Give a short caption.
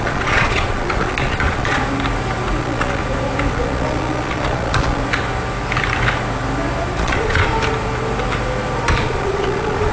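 Typing on a computer keyboard: irregular keystrokes in short runs and pauses, over a steady low hum.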